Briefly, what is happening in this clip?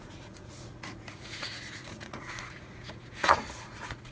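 Sheets of printed scrapbook paper from a Prima Marketing A4 paper pad being handled and leafed through: soft rustling and sliding with scattered crisp snaps of stiff paper.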